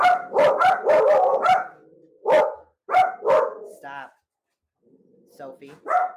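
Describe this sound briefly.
A dog barking repeatedly indoors: about a dozen sharp barks in quick succession, a short pause.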